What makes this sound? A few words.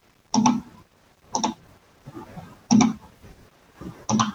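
computer mouse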